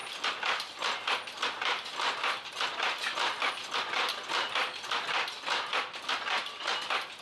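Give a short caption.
An SLC powerloom with a dobby machine, running at speed.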